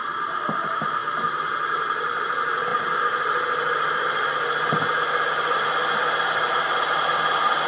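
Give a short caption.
Wanke spin dryer's motor and drum spinning up: a steady whirring hum that grows gradually louder as it gains speed, running upright on newly replaced rubber mounts.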